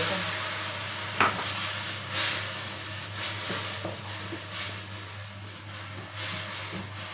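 Milk poured onto coconut and ghee in a hot aluminium kadai sizzles loudly, the sizzle slowly fading, while a wooden spatula stirs and scrapes the pan. The spatula knocks sharply against the pan about one and a half seconds in and again near the end.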